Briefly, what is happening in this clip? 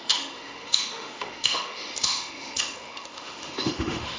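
A person eating close to the microphone.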